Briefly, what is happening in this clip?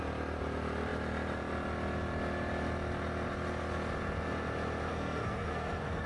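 ATV engine running steadily under way at cruising speed.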